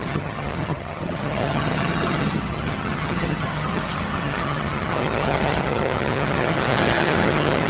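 Steady street traffic noise, with a motor vehicle's engine humming close by from about one and a half seconds in.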